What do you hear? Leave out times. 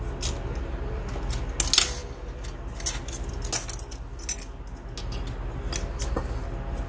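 Metal palette knife and measuring spoon scraping and clicking against the grinding slab in dry pigment powder.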